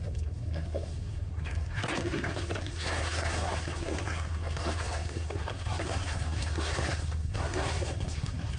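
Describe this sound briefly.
Shallow pond water splashing and trickling as someone wades and lifts plastic bottles out of it.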